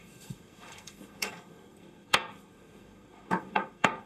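Several sharp clinks: a metal spoon knocking against a small ceramic bowl as chocolate spread is scooped out. The loudest comes about two seconds in, with three quick ones near the end.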